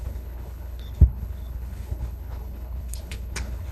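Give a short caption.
Silicone spatula scraping thick yogurt from a plastic cup into a glass bowl, with soft squelching and clicks.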